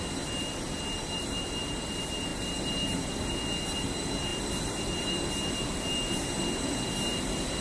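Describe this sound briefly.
Steady running noise of an industrial film laminating line for metal coil, its rollers and drive motors running, with a constant high-pitched whine over it.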